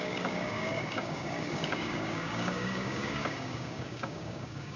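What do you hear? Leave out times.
1907 Hofherr & Schranz portable steam engine running, its flywheel turning, with a regular light clicking from its works.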